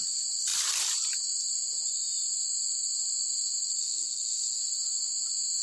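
Steady, high-pitched chorus of crickets or similar insects, with a short burst of rustling noise about half a second in.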